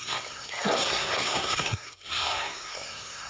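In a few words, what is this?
fish splash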